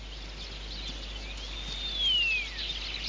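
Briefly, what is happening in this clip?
Birds calling.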